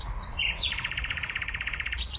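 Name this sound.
nightingale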